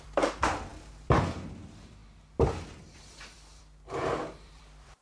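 Heavy metal clunks and knocks, about four sharp ones and then a rougher scraping clatter, as a cast-iron hand arbor press is set down and shifted into place on a wooden workbench. A steady low hum runs underneath, and all of it cuts off abruptly near the end.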